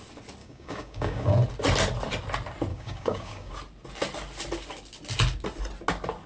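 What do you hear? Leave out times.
A cardboard trading-card blaster box being unwrapped and opened by hand: plastic wrap crinkling and cardboard flaps rustling.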